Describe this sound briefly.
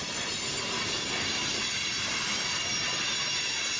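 Freight train of tank cars rolling past close by: a steady rumble and rattle of steel wheels on the rails, with a continuous high-pitched squeal from the wheels.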